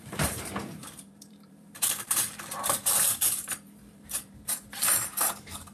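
Metal spoons and cutlery clinking and rattling as they are picked out of a dish drainer, a string of sharp clinks starting about two seconds in and getting busier near the end, over a faint steady hum.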